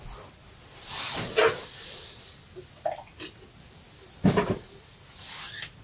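Two short knocks about three seconds apart, each with light rustling around it: small objects, such as a paint cup, being handled and set down on a covered work table.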